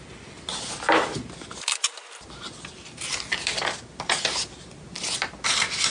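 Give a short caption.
Cardboard Samsung Galaxy S21 retail box being handled and opened: scattered taps, scrapes and tearing as the seal is broken and the lid is slid off.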